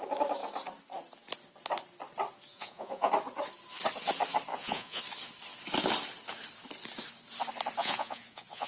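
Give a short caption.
A rooster clucking and flapping its wings as it attacks a soccer ball, with many sharp knocks and thumps from the ball being struck and bouncing.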